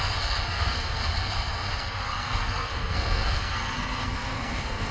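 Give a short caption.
Wind rushing over the camera microphone during a paraglider flight in strong wind: a continuous low rumbling buffet that swells and eases, with faint higher tones coming and going.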